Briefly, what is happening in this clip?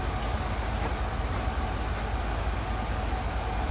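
Inside a Scania N250UD double-decker bus at cruising speed: its five-cylinder diesel engine and the road noise make a steady low drone, with a steady whine on top. A few short rattles and knocks come from the bus body.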